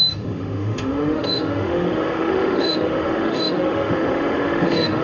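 Geepas GIC33013 infrared cooker's touch panel beeping five times, short high beeps, as it is switched on and its power setting is stepped. Its cooling fan spins up with a hum that rises in pitch, then runs steadily. The cooker is running normally with its E5 overheat-sensor error cleared.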